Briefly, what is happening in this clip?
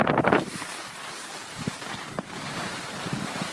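Skis sliding and scraping over packed snow on a downhill run, with wind rushing over the microphone.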